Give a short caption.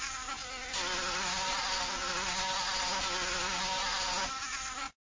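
A fly buzzing in flight.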